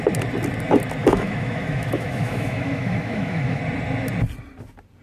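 FM static hissing from the car speakers while the FM transmitter is unplugged, with clicks of the unit being handled in the power socket. The hiss cuts off suddenly a little before the end, as the transmitter powers back on and takes over the radio frequency.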